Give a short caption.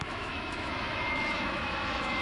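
An airplane passing low overhead grows steadily louder, with a steady high whine and a sweeping, phasing hiss.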